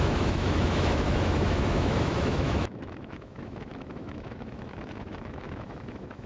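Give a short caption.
Wind buffeting the microphone over the rush of churning water and spray alongside a moving boat's hull.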